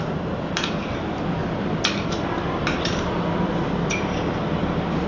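A metal spoon scraping and tapping Greek yogurt out of a cup into a steel mixer jar: about seven short, light clinks spread over the few seconds.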